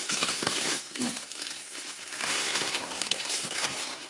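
Plastic packing wrap crinkling and crackling as hands pull and crumple it, in two busier stretches: the first second and from about halfway to near the end.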